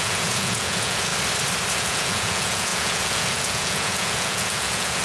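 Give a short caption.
Heavy rain pouring down steadily in a severe thunderstorm.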